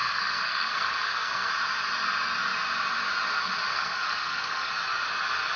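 Model train (a diesel locomotive hauling passenger coaches) running past on layout track: a steady rolling hiss of wheels on rails and the running motor.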